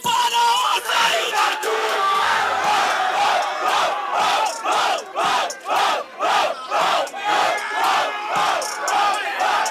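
A rap-battle crowd erupts in shouting and cheering in reaction to a punchline. About three and a half seconds in, the shouting settles into rhythmic unison chanting, about two shouts a second.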